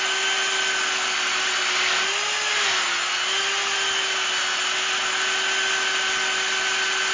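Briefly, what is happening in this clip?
Drill press spinning a polishing wheel, with an old iron's metal shell held against it: a steady motor hum over a constant rushing hiss. The hum dips briefly in pitch a few times.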